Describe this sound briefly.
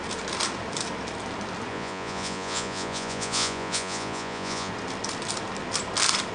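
Plastic 5x5 Rubik's cube being turned by hand, its layers clicking and rattling in quick irregular runs over a steady background hiss.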